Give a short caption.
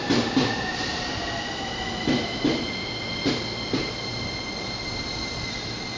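A 15-car commuter train pulling in alongside the platform, its wheels clicking in pairs over the rail joints. The clicks come further and further apart as it slows, and a high steady squeal from the train runs under them for most of the time.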